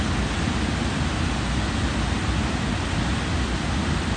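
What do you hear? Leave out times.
Water pouring over a concrete dam spillway and crashing into the river below: a steady, unbroken rush of falling water.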